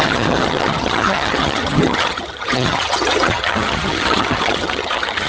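Swimmers thrashing through lake water with arm strokes and kicks: a steady wash of splashing and sloshing, with separate splashes about once a second.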